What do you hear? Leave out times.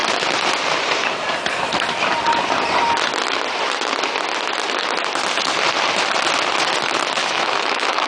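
Aerial fireworks display.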